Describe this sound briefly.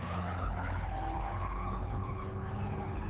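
Car tires squealing in long, wavering tones over the steady sound of running engines.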